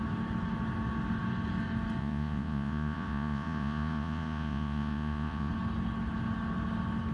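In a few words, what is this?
traffic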